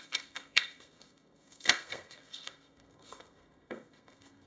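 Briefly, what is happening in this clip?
A deck of oracle cards being shuffled and handled by hand: irregular papery flicks and snaps.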